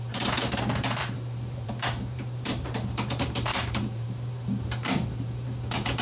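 Sharp mechanical clicks in quick clusters from the detented decade switches of a bench voltage reference being turned, stepping the test voltage down from 1.999 V toward 1 V, over a steady low hum.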